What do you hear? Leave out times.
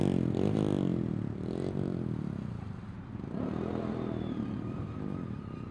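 Sportbike engine revved in a series of throttle blips.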